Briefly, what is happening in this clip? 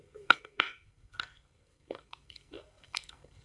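Crunching and chewing of hard, dry earthen pieces (clay pot and slate pencil) dipped in a wet paste.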